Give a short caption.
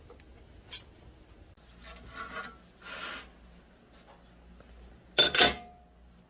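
A few light metal clinks and taps of a steel knife blank on the anvil.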